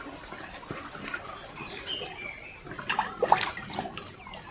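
Water gurgling and splashing as a small pot is dipped into a shallow rock pool, a short burst about three seconds in, over faint bird calls.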